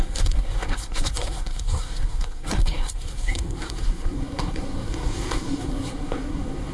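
Small clicks and taps of plant cuttings and small pots being handled on a glass tabletop, with one sharper knock just under three seconds in. About halfway through, a steady low hum comes in and keeps going.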